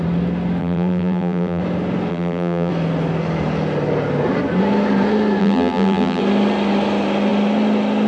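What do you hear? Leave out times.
Ford Super Duty dually pickup's turbo-diesel engine running at full power while dragging a weighted pulling sled.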